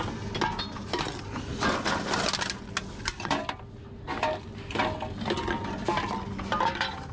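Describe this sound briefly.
Empty aluminium drink cans clinking and clattering as they are handled in a plastic basket and fed one at a time into a TOMRA reverse vending machine, whose intake mechanism rattles and crushes as it takes them.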